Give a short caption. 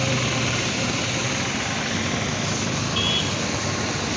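Motor traffic driving through a flooded street: scooters and a small truck running, tyres splashing through the water, under a steady rushing noise.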